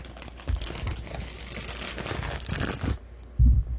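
Foil blind-bag packaging crinkling and tearing as it is ripped open by hand, a dense run of crackles that stops about three seconds in. A short dull thump follows near the end.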